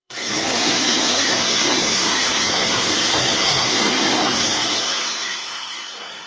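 Rotary hammer drilling into a concrete floor, starting abruptly and running loud and steady for about five seconds. It then winds down as the bit is drawn out of the hole.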